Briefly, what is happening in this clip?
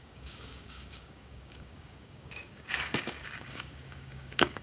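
Small handling sounds of slime ingredients being opened and added: sharp plastic clicks and taps and short crinkling rustles of packaging.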